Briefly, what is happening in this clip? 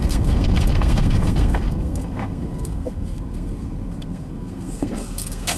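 Cab noise of a 1998 Ford Expedition with a 5.4 L V8: steady engine and road noise at about 60 mph that fades as the truck slows to a stop, leaving a quieter idle.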